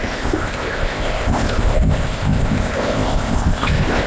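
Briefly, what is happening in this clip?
Small waves lapping and breaking on a rocky, stony shore, with wind blowing across the microphone.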